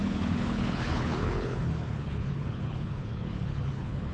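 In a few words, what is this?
road traffic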